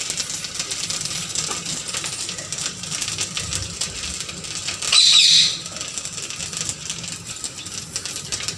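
Tempering of mustard seeds, cumin, curry leaves and dried red chillies crackling and sizzling in hot oil in a kadai, a steady hiss full of small pops. About four and a half seconds in, one louder hiss lasts about half a second.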